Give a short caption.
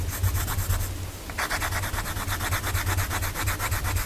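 Red colored pencil shading on sketchbook paper: fast back-and-forth scratchy strokes in long stretches, broken by a couple of brief pauses, over a steady low hum.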